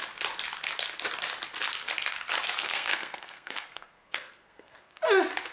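Plastic snack packet of protein crackers crinkling and crackling as it is handled and opened, for about four seconds, followed by a single sharp click.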